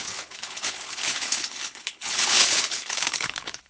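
Plastic bag crinkling and rustling as a pair of sneakers is pulled out of it, loudest a little past the middle and dying away near the end.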